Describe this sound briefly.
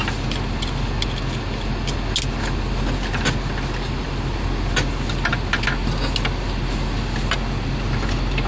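Plastic wiring-harness connectors and a car stereo head unit clicking and knocking as they are handled in a dashboard, over a steady low hum.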